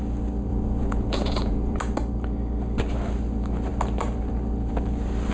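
Light, irregular clicks and taps from a kitten scrabbling and pouncing on clothes on a wooden parquet floor, a handful scattered through and the sharpest in pairs a little over one and a half seconds in and about four seconds in, over a steady low hum.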